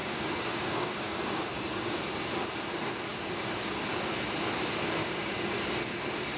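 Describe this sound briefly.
DDGS dryer running, its paddle shaft churning distillers' grain in the trough: a steady, loud machine hum and rush that does not change.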